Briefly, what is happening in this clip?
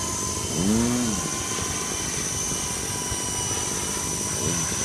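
Small toy RC helicopter's electric motors and rotors whirring with a steady high whine.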